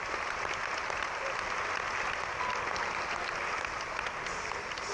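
Concert audience applauding, with many sharp individual claps standing out; the applause thins a little toward the end.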